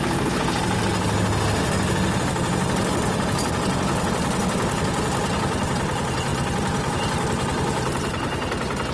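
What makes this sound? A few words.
dumper engine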